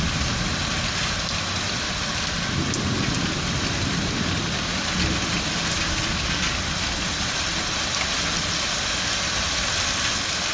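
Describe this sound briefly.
Steady rain falling during a thunderstorm, with low rolls of thunder coming and going.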